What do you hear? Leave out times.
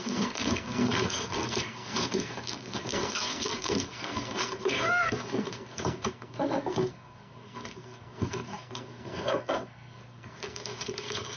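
An empty cardboard diaper box slapped, shoved and tipped by a baby's hands, with irregular hollow pats, knocks and scraping on carpet.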